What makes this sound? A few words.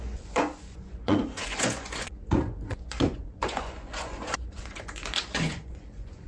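food packaging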